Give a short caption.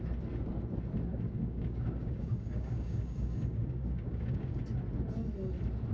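Passenger train rolling along the track, heard from inside the coach: a steady low rumble of wheels on rails, with occasional clicks.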